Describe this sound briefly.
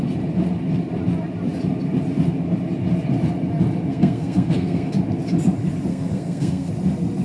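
Running noise heard inside a Talgo passenger coach at speed: a steady low rumble of wheels on rail, with occasional sharp clicks.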